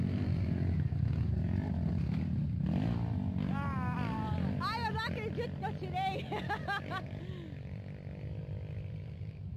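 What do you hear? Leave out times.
Dirt bike engines revving hard on a steep muddy climb.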